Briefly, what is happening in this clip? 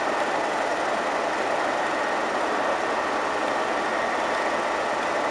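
Class 37 diesel locomotive's English Electric V12 engine running steadily at low power, with a steady high whistle over the engine noise.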